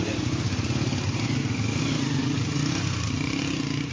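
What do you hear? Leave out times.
Honda Deluxe motorcycle's single-cylinder four-stroke engine running steadily, with no revving.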